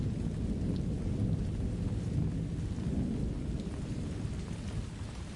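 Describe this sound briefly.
Heavy rain pouring down with deep rolling thunder.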